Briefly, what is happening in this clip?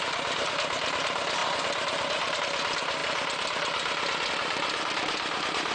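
Single-cylinder diesel engine of a two-wheel walking tractor running steadily under load as it pulls a potato digger through the soil.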